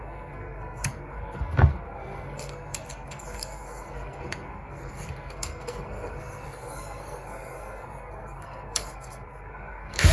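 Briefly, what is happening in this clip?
Cordless drill boring into a plastic pipe coil former.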